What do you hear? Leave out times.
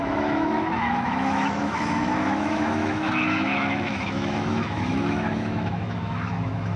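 A drift car's engine revving up and down again and again while its tyres squeal and skid through a slide.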